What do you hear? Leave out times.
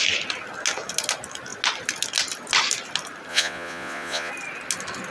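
Wood fire burning in a steel mesh fire pit, crackling with irregular sharp pops and snaps, a few much louder than the rest.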